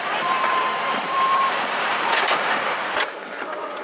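SUV driving slowly across a parking lot: a steady rush of engine and road noise, with a thin, steady high tone for about a second near the start and a click a little past the middle. Near the end the noise drops away suddenly to a quieter hush.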